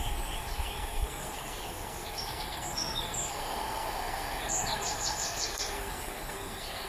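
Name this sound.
bird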